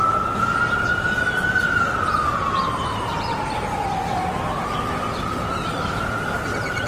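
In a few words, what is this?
siren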